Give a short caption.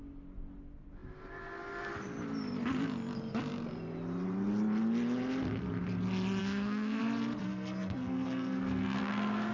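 BMW M4 GT3 race car's 3.0-litre twin-turbo inline-six (P58) at full throttle on track. The engine note climbs and drops sharply again and again as it shifts up through the gears, loudest as the car passes by.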